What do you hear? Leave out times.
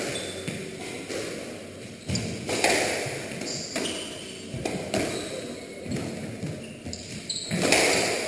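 Squash rally.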